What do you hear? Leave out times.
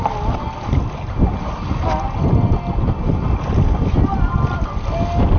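Wind buffeting an action-camera microphone on an open boat, a steady low rumble, with faint voices underneath.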